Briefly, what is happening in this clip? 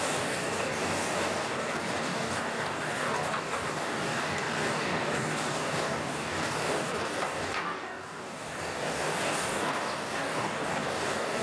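Long-front demolition excavator, a Kiesel KMC 400 built on a Hitachi ZX350LCD-6, running its diesel engine and hydraulics under load as its attachment works into a steel hall frame, with metal scraping and grinding and several sharp clanks of steel on steel.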